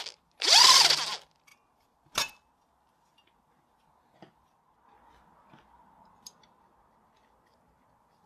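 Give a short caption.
Cordless power driver with a socket extension spinning out the cooling-fan bolts.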